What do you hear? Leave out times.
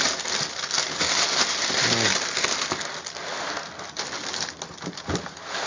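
Plastic bag around a flat-screen TV crinkling and rustling as hands grip its handles and pull the set up out of its cardboard box.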